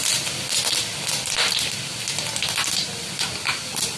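Radhuni seeds crackling in hot oil in a kadai during tempering: scattered sharp pops over a faint sizzle that thins out after about a second.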